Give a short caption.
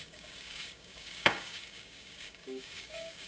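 Fried rice sizzling in a nonstick frying pan on an electric stove, stirred with a spatula and tossed.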